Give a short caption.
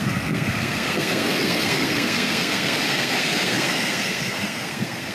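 Sea waves breaking and washing up a pebble beach.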